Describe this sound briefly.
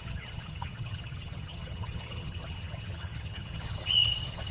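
Rufous-tailed jacamar singing.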